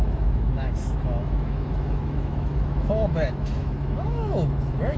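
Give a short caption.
Steady low rumble of road and engine noise inside a moving car's cabin, with a constant low hum.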